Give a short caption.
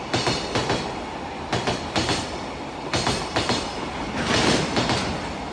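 Container freight wagons passing at speed, their wheels clattering over rail joints in evenly spaced groups of sharp clicks above a steady rolling rumble.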